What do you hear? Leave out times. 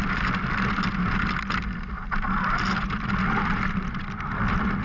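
A radio-controlled car driving hard, heard through a camera mounted on its body.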